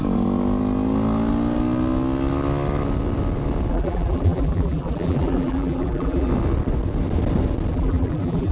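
Yamaha WR250R's single-cylinder four-stroke engine accelerating on the road, its pitch rising steadily through a gear for about three seconds. It then shifts up and runs on at speed, half buried under wind noise.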